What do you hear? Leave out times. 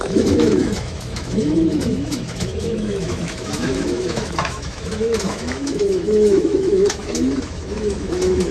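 Buchón Gaditano pouter pigeon cooing over and over, one rising-and-falling coo after another, while it bows with its crop inflated.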